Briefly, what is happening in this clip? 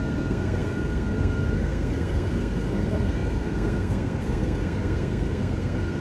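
Steady whir of airblown inflatables' blower fans running, a low rushing noise with a thin steady high tone over it.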